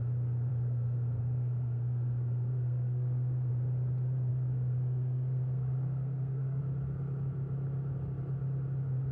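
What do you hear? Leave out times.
Motorcycle engine running at a steady, unchanging pitch: a constant low drone with faint higher overtones.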